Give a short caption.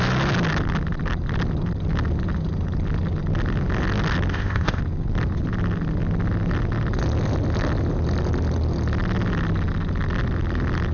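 Racing sidecar outfit's engine close to the microphone and very loud, running at low revs as the outfit rolls slowly.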